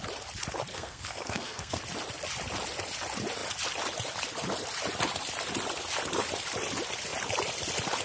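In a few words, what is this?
water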